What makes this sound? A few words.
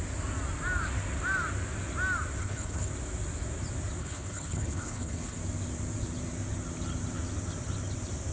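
crow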